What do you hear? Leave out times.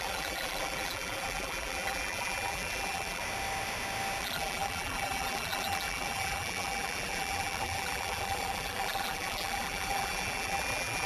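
Steady hum and fan noise of running computer equipment.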